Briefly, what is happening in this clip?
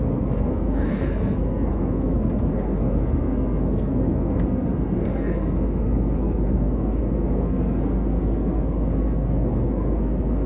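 Steady low rumble of jet airliner cabin noise in flight.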